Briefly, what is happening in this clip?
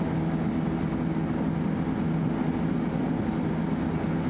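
JR Kyushu 813 series electric train running at about 110 km/h, heard from the driver's cab: a steady rumble of wheels on rail with a motor hum.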